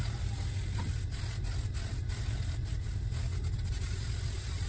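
Aerosol can of rust cleaner spraying in short repeated bursts of hiss, over a steady low hum.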